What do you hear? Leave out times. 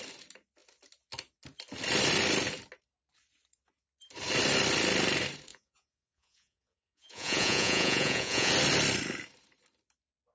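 Sewing machine stitching a seam in short runs.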